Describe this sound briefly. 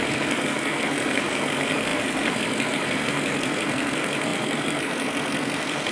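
BMW M62B44TU 4.4-litre V8 idling, heard close up in the engine bay.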